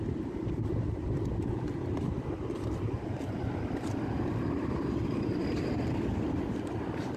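Outdoor street noise heard while walking along a paved road: a steady low rumble with a few scattered light clicks.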